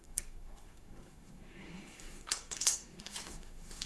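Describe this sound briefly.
Hands working a foam deck pad and its adhesive backing on a surfboard.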